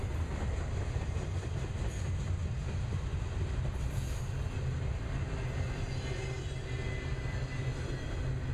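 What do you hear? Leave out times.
Loaded double-stack container well cars of a freight train rolling past: a steady, loud rumble of steel wheels on the rails.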